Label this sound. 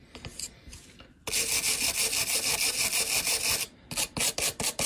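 brush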